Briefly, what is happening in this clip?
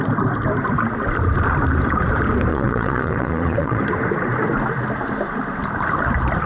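Scuba divers' exhaled bubbles gurgling from their regulators over a continuous rush of water, heard underwater through a camera housing, so it is muffled.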